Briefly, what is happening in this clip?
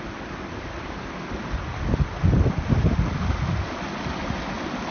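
Whitewater rushing over rock ledges in a river cascade, a steady rush of water.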